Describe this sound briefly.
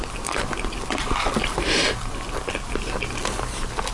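Close-up eating sounds of a soft, thawed frozen matcha cream cake: wet chewing and biting, with many scattered short clicks of a plastic fork against a plastic tub.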